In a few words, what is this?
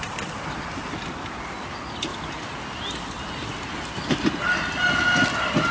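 animal call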